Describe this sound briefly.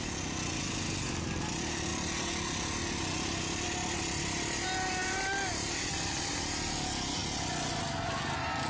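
Motorcycle engines running loudly and steadily under a crowd's shouting and chatter.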